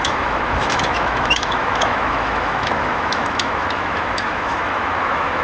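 Light clicks and clinks of wire tongs against a steel crucible as it is handled and set down on brick paving, the sharpest about one and a half seconds in, over a steady rushing hiss.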